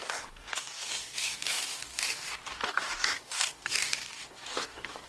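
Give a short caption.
Thin wooden strips being split and shaved by hand with a knife.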